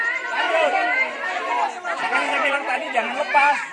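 A group of schoolchildren chattering, many voices overlapping with no single clear speaker.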